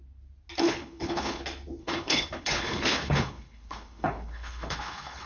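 Metal cutlery and wooden utensils clinking and knocking in a kitchen drawer as it is rummaged through, a quick run of clicks and knocks lasting about three seconds.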